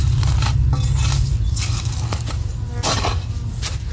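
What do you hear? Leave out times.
Cassava plant being harvested: irregular crunching, snapping and tearing of stems, roots and soil.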